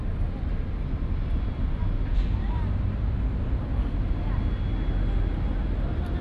桃園藝文廣場, Taoyuan Dist., Taoyuan City - In the square
Traffic sound, In the square, Construction sound
Taoyuan City, Taiwan